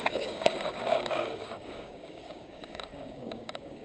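Indistinct murmur of many people in a large, echoing room, with a few sharp clicks and knocks about halfway through.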